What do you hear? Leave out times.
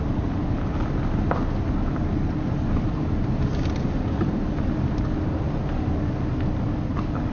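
Car cabin noise while driving slowly: a steady low rumble of the engine and tyres.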